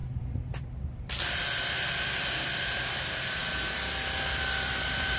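The battery-powered pump motor of a WORX 20V Hydroshot portable power cleaner switches on about a second in and runs with a steady whine, shooting a narrow 0-degree jet of water.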